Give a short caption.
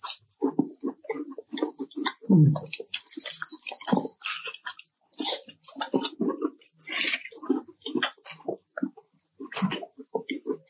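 Close-miked chewing and wet mouth sounds of people eating chocolate, in irregular smacking bursts.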